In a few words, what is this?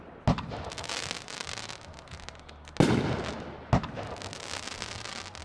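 firework cake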